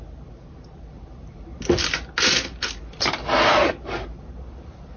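Makeup items being handled: a sharp click just before two seconds in, then a couple of seconds of rustling and scraping as a plastic case is picked up.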